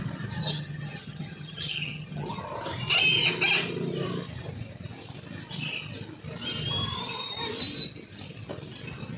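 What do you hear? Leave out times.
Brahminy kites calling: hoarse, wavering mewing calls.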